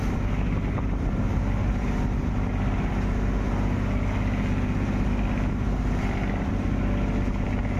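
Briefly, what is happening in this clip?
Fishing boat's engine running steadily while under way, with wind noise on the microphone.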